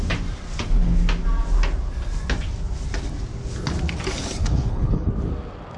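Irregular knocks and clicks over a low steady rumble, from footsteps and the handling of a handheld camera while walking.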